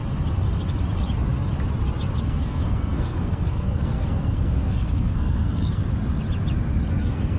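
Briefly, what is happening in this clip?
1996 Toyota Crown S150 idling, heard at the tailpipe of its single exhaust: a steady low rumble, with faint high chirps scattered over it.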